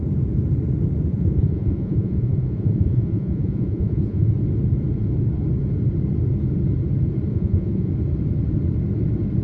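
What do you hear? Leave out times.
Steady, loud rumble of a jet airliner heard from inside the cabin: turbofan engines and airflow during the descent on approach, with a few faint steady whining tones above the low roar.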